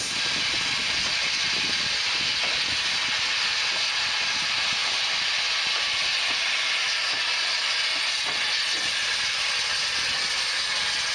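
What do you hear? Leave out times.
Narrow-gauge steam tank locomotive hissing steam at close range, with faint irregular chuffs and clanks under the hiss while the engine moves slowly.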